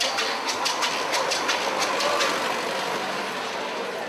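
Hand percussion in a quick, even rhythm of sharp clicks, about five a second, stopping about two and a half seconds in; a steady background hubbub remains.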